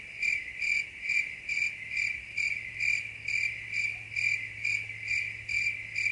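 Crickets chirping: a steady high trill that pulses evenly a little over twice a second, over a low steady hum.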